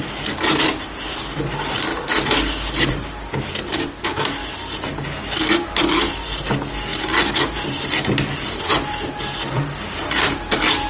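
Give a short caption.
A homemade windup spring made from a steel tape-measure blade, being wound by hand: fingers turn its plastic bobbin in a long run of short, irregular strokes, each a brief rubbing and scraping of plastic, tape and wood.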